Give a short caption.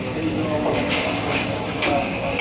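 Metal spoon clinking against a wok while stir-frying.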